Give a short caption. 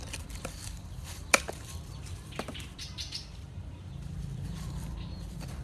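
A few sharp clicks and taps as plastic seasoning jars are opened and a spoon knocks against a stainless steel mixing bowl.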